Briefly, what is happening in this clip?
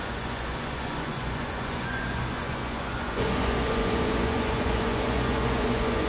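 Steady background hiss with no clear source.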